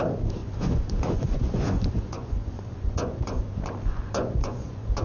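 Chalk writing on a chalkboard: an irregular string of sharp taps and short scratches as letters are written, over a faint low hum.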